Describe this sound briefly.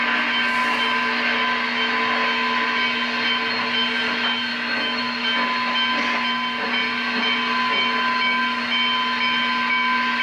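Steam locomotive moving slowly past at close range.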